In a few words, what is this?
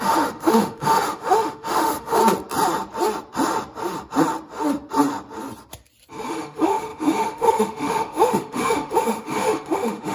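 hand saw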